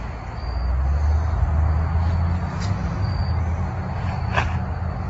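Outdoor ambience: a low rumble of wind buffeting the microphone, louder from about half a second in, with faint short high insect chirps about once a second and a few soft clicks.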